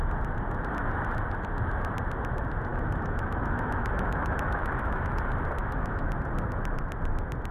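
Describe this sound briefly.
Sea water surging up a narrow rock trench, driven in by the high tide and forced up into the air as spray: a dense rushing and splashing with a deep rumble.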